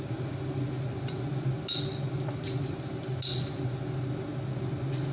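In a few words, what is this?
kitchenware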